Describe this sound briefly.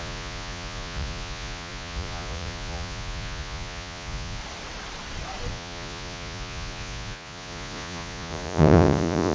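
Heavy rain falling steadily.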